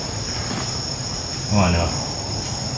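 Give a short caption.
Steady chorus of insects in the trees, a continuous high buzz at two close pitches.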